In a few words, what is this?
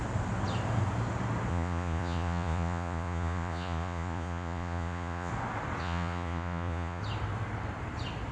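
bird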